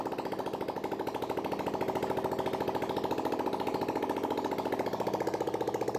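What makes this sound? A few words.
motorcycle engine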